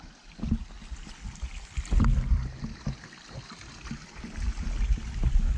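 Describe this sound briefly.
Footsteps crunching and scuffing on a rocky dirt trail, as scattered clicks and knocks.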